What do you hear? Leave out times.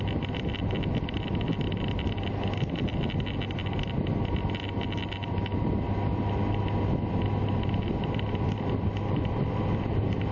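Honda CB1300 Super Bol d'Or's inline-four engine running steadily at expressway cruising speed, heard from the saddle, with wind rushing over the microphone.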